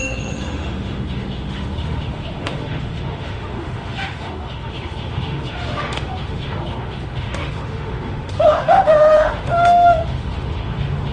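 A rooster crows once about eight and a half seconds in, a loud call in two parts lasting about a second and a half. Behind it runs a fast, even ticking.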